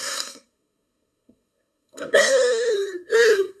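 A woman crying in grief: a shaky breath drawn in, then, about two seconds in, a long high wail that falls in pitch, followed by a shorter sob near the end.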